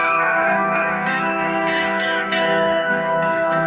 Андропова пр-т, строение, Москва, Россия - Russian instrument Bilo
Russian instrument "Bilo" (flat bells). The recording was made in the park "Kolomenskoye" on June 22, 2014.
Москва, ЦФО, РФ